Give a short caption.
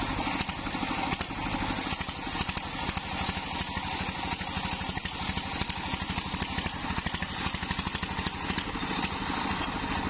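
Homemade circular sawmill running steadily: its single-cylinder stationary engine chugs at an even pace while the circular blade rips lengthwise through a waru log.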